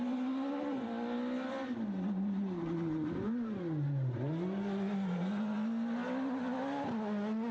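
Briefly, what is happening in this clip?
Rally car engine revving hard and falling back again and again as it shifts gear and lifts for corners, with tyre and gravel noise beneath.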